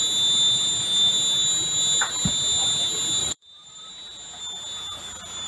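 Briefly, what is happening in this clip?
Steady high-pitched insect drone on one even tone, with a fainter higher tone above it. A few low knocks from handling break in.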